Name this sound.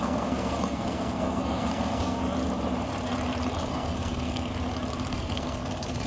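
race car engine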